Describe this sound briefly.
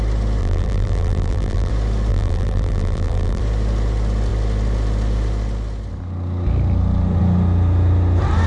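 Engine of a stand-on turf machine running steadily.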